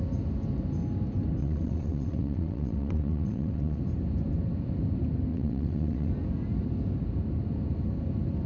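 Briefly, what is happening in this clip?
Steady cabin noise of a jet airliner on final approach with flaps extended: the engines' drone and the rumble of air over the airframe, with a faint steady hum running through it.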